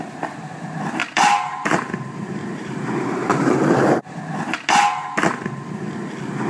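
Skateboard wheels rolling on a concrete driveway, broken by several sharp clacks of the board striking the ground.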